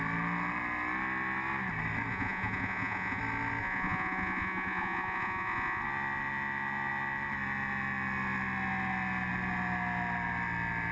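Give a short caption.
Sport motorcycle engine running hard on a race track, heard from a camera mounted on the bike; the engine pitch rises and falls through the corners.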